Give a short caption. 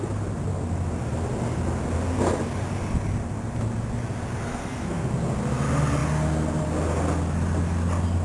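Car engine running with a steady low drone and a few rising and falling glides in pitch.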